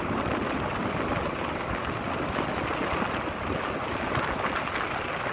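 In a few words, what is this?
wind noise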